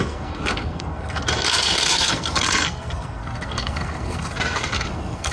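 Hand tools working on a car wheel as it is bolted on: scattered metal clicks, with two short, louder rasping bursts about one and a half and two and a half seconds in.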